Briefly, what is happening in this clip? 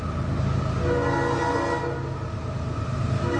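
Freight locomotive's multi-note air horn blowing: the tail of one blast.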